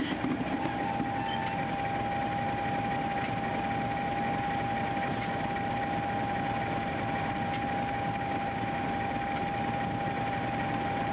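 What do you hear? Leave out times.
Class 50 diesel locomotive's English Electric V16 engine running loud and steady, with a steady high whine over the engine note.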